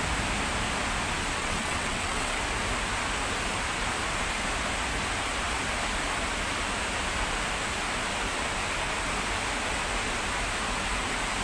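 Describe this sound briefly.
Heavy rain falling: a steady, even hiss with no breaks.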